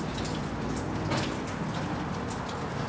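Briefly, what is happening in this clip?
Steady rain: a constant hiss with frequent sharp taps of single drops hitting a surface.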